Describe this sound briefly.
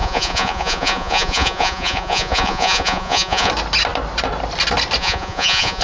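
Rapid, irregular clicking and ticking of hand-tool work: a screwdriver turning screws into an air-conditioning condenser's metal control panel.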